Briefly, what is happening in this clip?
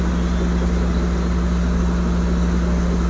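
Steady low hum with a faint even hiss: background room noise, with no other sound standing out.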